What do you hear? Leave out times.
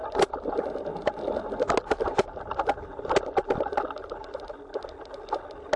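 Steady ride noise from a vehicle moving along a rough dirt trail, with frequent sharp rattles and knocks as it bumps over the ground.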